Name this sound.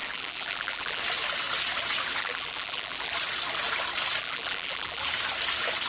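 fountain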